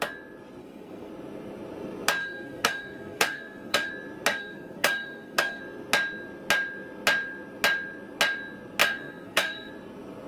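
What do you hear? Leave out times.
Hand hammer striking a red-hot cable Damascus steel bar on the anvil while forging the blade.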